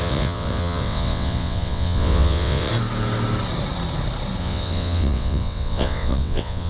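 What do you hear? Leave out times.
Heavy tractor diesel engine running hard under load, straining to pull a trailer sunk in soft ground.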